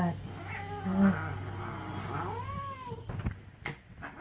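Domestic cat yowling and meowing in drawn-out calls that rise and fall in pitch, during rough play with a dog. Two short knocks come near the end.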